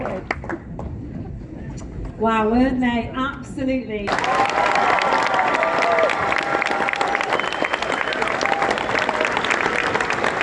Soundscapes > Indoors
Applause in leisure centre hall
Recorded in leisure centre on my Samsung Galaxy mobile phone - applause after school play with some chatting (it's Cheshire, England, 2025).
Applause, Clapping, Crowd, England, Hall, Indoors, Leisure